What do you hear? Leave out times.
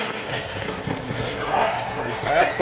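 Reverberant indoor sports-hall ambience: indistinct voices echoing around a large hall, with a few sharp knocks.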